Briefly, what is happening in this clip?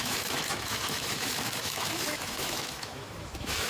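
Sheets of newspaper crinkling and rustling as they are crumpled and stuffed into a plastic bucket by hand.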